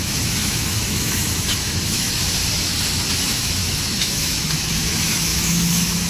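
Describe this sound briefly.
Plastic shopping bags rustling and crinkling as groceries are lifted from a trolley into a car boot, over a steady hiss of background noise.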